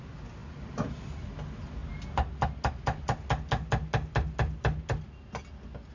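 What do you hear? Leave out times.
Meat cleaver chopping crispy roast pork belly on a thick round wooden chopping block.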